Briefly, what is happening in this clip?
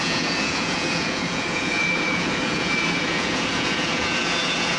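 Double-stack container well cars of a freight train rolling past: a steady, loud rumble of steel wheels on rail. Faint high wheel squeals come and go over it.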